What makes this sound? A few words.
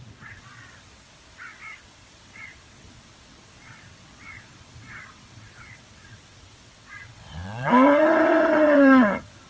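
cow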